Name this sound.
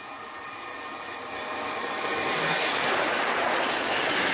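train wheels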